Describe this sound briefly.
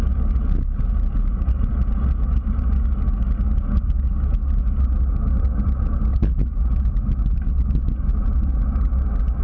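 Steady low rumble of wind buffeting and tyre noise on a bicycle-mounted GoPro as the bike rolls along a paved trail.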